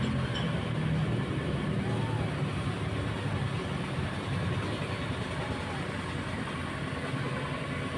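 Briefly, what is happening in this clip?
A steady, fairly loud low rumble of background noise.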